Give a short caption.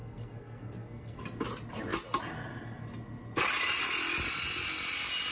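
A few light metal knocks and clanks as a jigsaw is set against a metal container.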